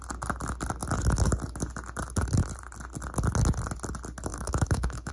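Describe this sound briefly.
Close-miked ASMR handling of a small white cup.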